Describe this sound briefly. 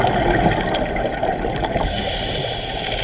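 Scuba diving underwater, heard through a GoPro's waterproof housing.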